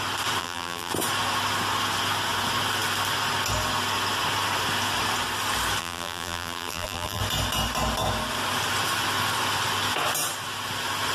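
Strands of rice-flour and besan dough frying in hot coconut oil in an iron kadai, giving a steady sizzle. A utensil stirs them, with a quick run of taps against the pan about six and a half to eight and a half seconds in and a few single clicks.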